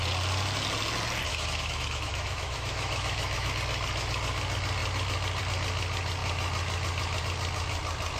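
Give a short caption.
A large engine running steadily with a deep, continuous hum and no change in speed.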